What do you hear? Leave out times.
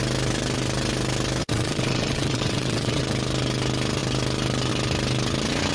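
Towing motorboat's engine running steadily at speed under a constant rush of wind and water.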